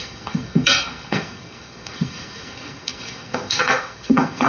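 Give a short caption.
Irregular metal clanks and scrapes of a steel tire bar levering the stiff bead of a low-profile run-flat tire over the wheel rim on a tire changer, a dozen or so knocks spread unevenly through the stretch.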